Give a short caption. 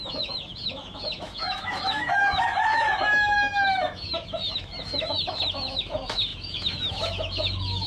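A brood of chicks peeping constantly, many high, short peeps overlapping.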